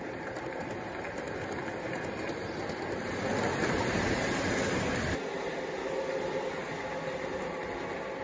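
Lionel O-gauge model train cars rolling past on metal track, a steady rumble that swells about three seconds in and drops off suddenly as the last cars clear. A quieter, steady rumble of the approaching model locomotives follows.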